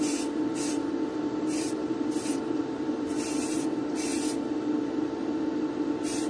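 Aerosol spray can of yellow paint sprayed in about ten short bursts, each a quick hiss, with a pause of over a second about two-thirds through. A steady motor hum runs underneath.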